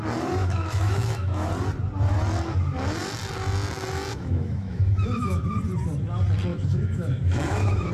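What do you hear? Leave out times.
BMW E30 drift car doing a smoky burnout and sliding, its engine revving up and down over and over while the rear tyres squeal.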